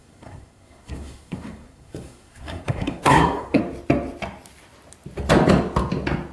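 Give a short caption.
Honda ATC 90 aluminium crankcase halves handled on a wooden workbench: a paper gasket rustling as it is laid on, and the cases shifted and set down with scattered knocks and rubs.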